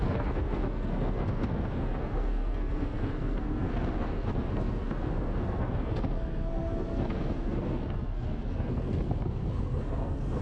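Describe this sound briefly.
R53 Mini Cooper S's supercharged four-cylinder engine running hard at track speed, heard inside the cabin under heavy wind and road noise.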